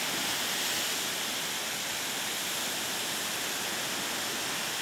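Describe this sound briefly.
Heavy hurricane surf breaking against a seawall and rocks: a steady rush of crashing waves and churning white water that swells and eases.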